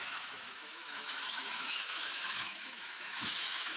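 Small electric motor and gears of an HO scale model diesel locomotive running with a steady whir, its wheels spinning on the track so it barely moves.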